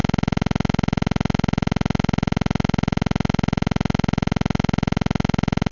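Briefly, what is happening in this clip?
Small waves breaking in the surf.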